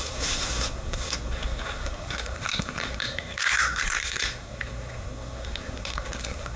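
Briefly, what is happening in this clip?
Eggs cracked by hand into a glass mixing bowl.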